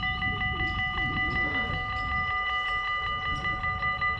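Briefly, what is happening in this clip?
Level-crossing warning bells ringing rapidly and without a break while the crossing lights flash and the barriers lower to warn of an approaching train.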